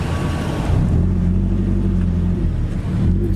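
Lotus Elise's engine through its aftermarket Larini exhaust, heard from inside the cabin as the car creeps along at low speed. It runs as a low rumble and settles into a steadier drone about half a second in.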